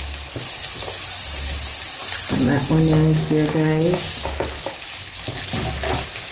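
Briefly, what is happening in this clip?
Chopped onions sizzling in hot oil in a nonstick frying pan while a slotted plastic spatula scrapes and stirs them.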